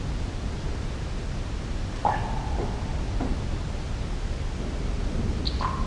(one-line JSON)
{"title": "SBG, Puigneró, antigua fábrica - Noche, silencio", "date": "2011-08-10 01:00:00", "description": "Silencio de madrugada en una de las grandes naves de la antigua fábrica Puigneró. Unas minúsculas gotas de agua y los crujidos del propio edificio reverberan en todo el espacio, ahora vacío y casi en ruinas.", "latitude": "41.98", "longitude": "2.18", "altitude": "882", "timezone": "Europe/Madrid"}